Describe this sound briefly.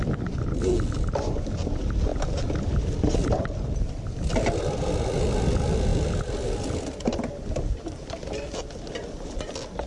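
Mountain bike being ridden over rough ground: wind rumbling on the microphone, with frequent rattles and clicks from the bike.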